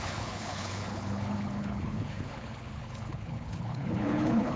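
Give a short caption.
Motorboat engines running on the water: the outboard motor of an inflatable rescue boat and a Sea-Doo jet ski's engine. Their pitch rises and falls as they are throttled, over a steady rushing noise.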